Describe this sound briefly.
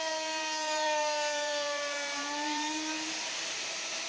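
Hand-held electric router running at full speed with a steady high whine, its bearing-guided bit cutting into tulipwood (yellow poplar) along a template.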